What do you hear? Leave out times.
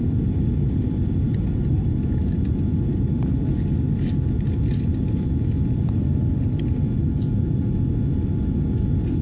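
Boeing 787 airliner's jet engines and airframe giving a steady, loud low rumble during takeoff, with a few faint ticks.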